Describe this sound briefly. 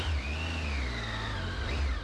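Triumph motorcycle engine running under way.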